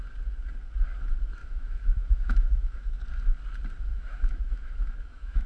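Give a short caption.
Dog sled running over snow: a steady rumble and hiss from the runners sliding along the trail, with wind buffeting the microphone and a few light knocks.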